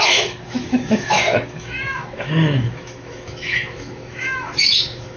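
A cat meowing a few times with short arched calls, with brief hissy noises at the start and near the end.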